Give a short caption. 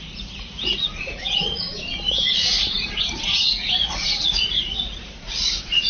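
Small birds chirping and twittering continuously, with many short calls overlapping.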